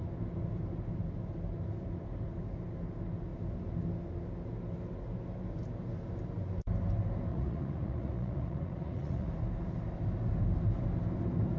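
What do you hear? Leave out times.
Maruti Suzuki Baleno under way, heard from inside the cabin: a steady low rumble of engine and road noise.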